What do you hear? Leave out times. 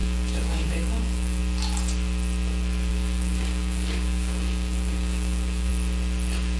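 Steady electrical mains hum picked up by the recording, with a few faint chewing and eating sounds now and then.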